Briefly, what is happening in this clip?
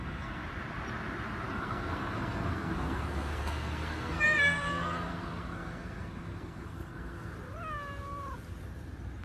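Black Persian cat meowing.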